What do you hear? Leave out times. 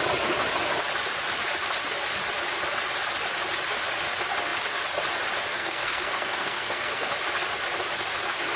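Small waterfall and stream running steadily, a continuous rush of water.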